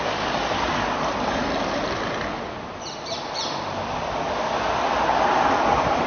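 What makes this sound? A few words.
traffic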